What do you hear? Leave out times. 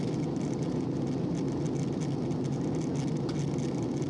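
Steady drone of a jet airliner's engines and airflow, heard inside the passenger cabin during descent.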